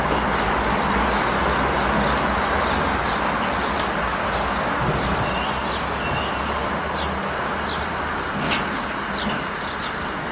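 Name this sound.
diesel locomotive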